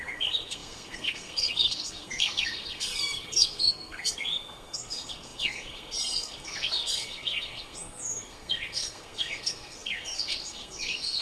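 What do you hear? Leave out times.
Wild songbirds chirping and singing, many short overlapping calls, over a faint steady outdoor background hiss.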